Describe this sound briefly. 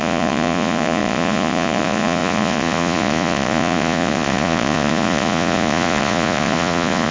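Heavily loaded Scania R580 truck running downhill, its V8 engine and brakes making a loud, steady noise with a few held tones in it, the truck braking under a 60-ton load on the descent.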